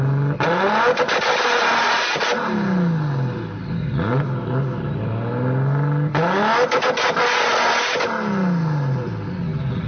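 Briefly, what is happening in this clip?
Nissan Skyline R32 GT-R's RB26 straight-six, converted to a big single turbo with big cams, revved over and over by the driver.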